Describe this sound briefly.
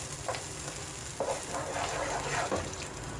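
Wooden spatula stirring a thick ground masala paste in hot oil in a coated kadai, with a light sizzle and a few scattered taps and scrapes of the spatula on the pan. The paste is being fried until the oil separates.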